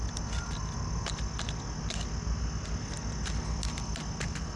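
Garden pruning shears clicking and snipping against a tree stump's bark: a dozen or so sharp, irregularly spaced clicks. Behind them crickets chirp steadily, over a low rumble.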